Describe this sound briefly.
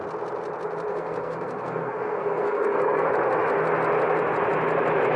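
Airbus A400M Atlas transport's four turboprop engines flying low past.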